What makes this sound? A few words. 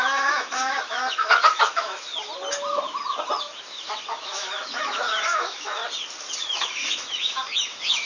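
bird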